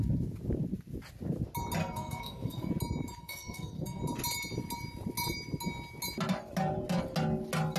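Cattle bells clanking over a low, uneven rumble: at first a bell rings now and then. From about two-thirds of the way in, a large neck bell on an ox clanks steadily, about three strokes a second, as the animal walks.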